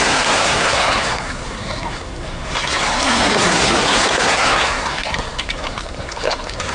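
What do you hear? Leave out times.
Ocean surf.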